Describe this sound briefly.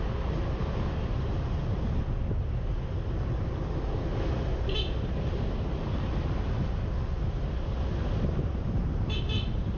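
Wind buffeting the microphone and road noise on a motorbike ride through traffic.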